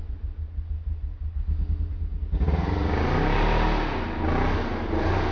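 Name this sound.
UTV engine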